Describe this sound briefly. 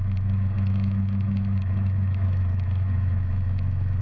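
Kawasaki Ninja 650R's parallel-twin engine running steadily under way.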